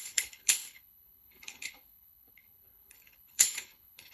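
Ratcheting pipe cutter being squeezed shut around a 25 mm plastic conduit tube, its ratchet clicking. A quick run of clicks comes in the first second, then a few spaced single clicks.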